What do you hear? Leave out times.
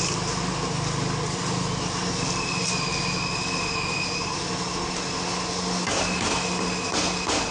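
Steel meat cleaver chopping roast meat on a thick round wooden chopping block.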